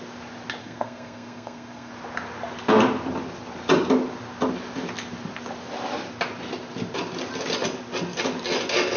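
Metal tool handling on a small-engine cylinder block: a sharp clank about two and a half seconds in and a couple more knocks, then a run of light clicks and rattles as a spring-loaded cylinder hone is fitted into the bore, over a faint steady hum.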